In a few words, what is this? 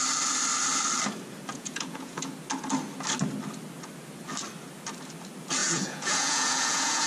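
power drill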